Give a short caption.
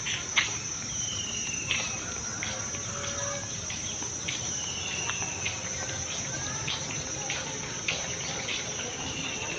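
Steady high-pitched drone of insects such as cicadas or crickets.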